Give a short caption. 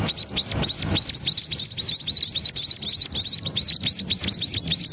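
Munia (burung pipit) nestlings begging in the nest.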